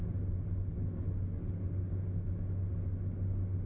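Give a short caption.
Car driving at motorway speed, heard from inside the cabin: a steady low drone of engine and tyre noise.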